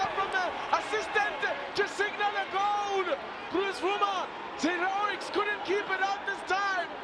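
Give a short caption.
Footballers' voices shouting on the pitch, many short calls overlapping one after another, with a few sharp knocks mixed in.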